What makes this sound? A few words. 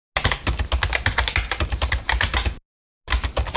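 keyboard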